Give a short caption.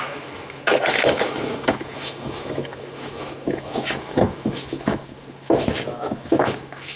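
Ratchet wrench and socket tightening the nut on a quad bike's front wheel axle.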